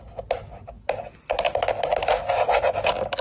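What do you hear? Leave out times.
Long decorated nails tapping and scratching on objects: quick strings of clicking taps and scratches on the plastic control panel of a tattoo power supply.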